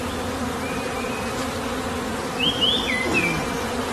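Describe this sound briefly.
Honey bees from a newly installed package swarming around an open hive, a steady low hum of wingbeats as they settle in and move toward the queen's scent.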